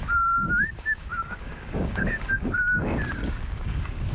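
A person whistling a tune: a string of held notes with short upward slides, over a steady low rumble of the bike moving along the trail.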